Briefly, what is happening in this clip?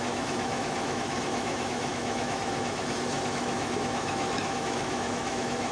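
Steady drone of factory machinery running.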